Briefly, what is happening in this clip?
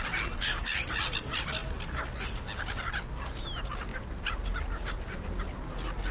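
A flock of gulls calling.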